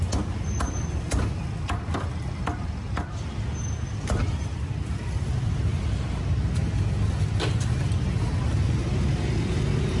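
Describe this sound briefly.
A cleaver chopping on a cutting board.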